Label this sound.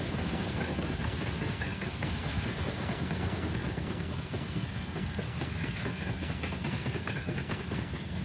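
freight train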